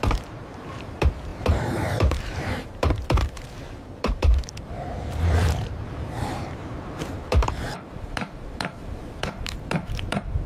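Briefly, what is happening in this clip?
Stone tools chopping and striking bone and carcass.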